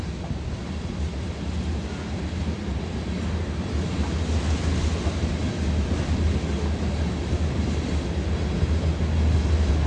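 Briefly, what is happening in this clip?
CSX freight train passing close by.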